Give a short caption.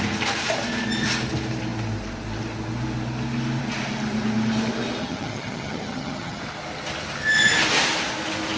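Heavy rain pouring on the parking lot, with a long train of metal shopping carts rattling past as a powered cart pusher moves them, and occasional sharp clanks.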